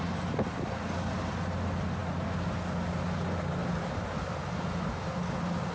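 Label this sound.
passenger train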